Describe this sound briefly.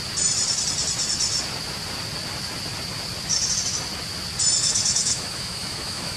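Insects.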